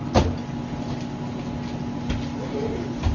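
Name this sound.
knock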